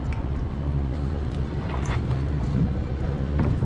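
Busy grocery store checkout background: a steady low hum with scattered clicks and knocks and faint voices.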